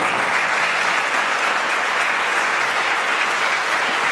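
Congregation applauding: many people clapping at a steady level.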